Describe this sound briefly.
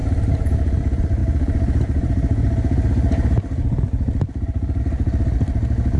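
Yamaha TW200's single-cylinder four-stroke engine running steadily under way on a dirt road.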